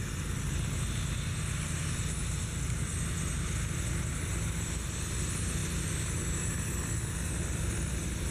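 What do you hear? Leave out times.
Helicopter running on the ground at close range: a loud, steady low rotor drone with a thin, constant high whine above it.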